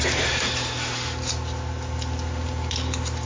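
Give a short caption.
Sparse faint clicks and short scrapes of a small hand tool against a plastic device frame and circuit board as it is taken apart, over a steady low hum.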